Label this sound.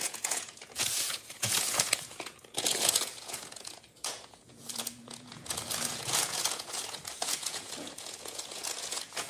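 plastic packaging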